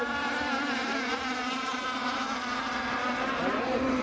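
Several radio-controlled racing catamarans running at full speed, their motors making a steady high buzz, with the pitch wavering up and down a little as the boats pass and turn.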